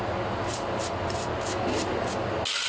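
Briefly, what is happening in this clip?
Small bristle brush scrubbing a metal clarinet key in soapy water: repeated short scratchy strokes of the bristles on the key.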